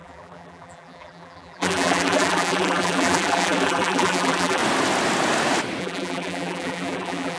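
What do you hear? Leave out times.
A small mountain stream rushing and splashing as it cascades over rocks. It comes in two long, steady stretches with a quieter pause between them.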